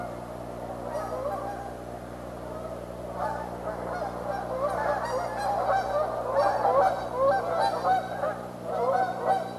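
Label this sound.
goose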